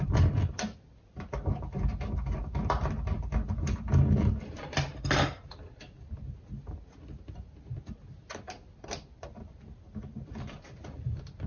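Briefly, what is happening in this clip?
Irregular clicks and taps of metal coat-hanger wire rods and a plastic strip connector being handled and fitted together on a wooden worktop, with low rubbing between the clicks.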